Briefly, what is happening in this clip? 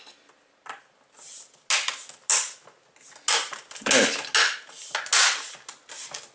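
Plastic screen-bezel clips of a Lenovo IdeaPad 320-15IKB laptop lid snapping into place as the bezel is pressed down around its edges.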